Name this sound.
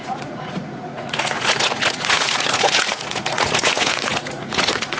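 card pack wrapper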